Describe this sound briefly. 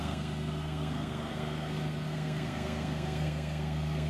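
Lombardini diesel engine of a Palfinger F3-203PX truck-mounted forklift running at steady revs as the forklift drives along, with a low, even hum.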